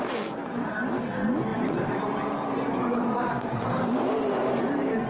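NASCAR Cup stock car's V8 engine revving up and down over and over during a burnout, the rear tires spinning and smoking on the track.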